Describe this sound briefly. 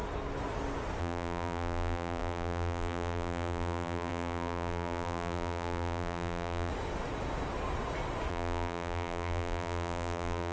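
Blizzard wind blowing hard and steadily, a dense rushing noise heaviest in the deep low end, with a few faint held tones wavering above it.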